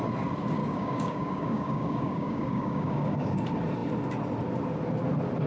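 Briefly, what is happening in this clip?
Interior sound of a C751B metro train running under power: the whine of its Fuji Electric IGBT-VVVF traction inverter and motors over a steady rumble of wheels on track.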